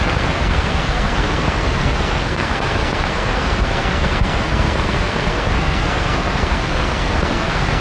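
Steady hiss of an old film soundtrack with nothing else on it, and one short click about halfway through.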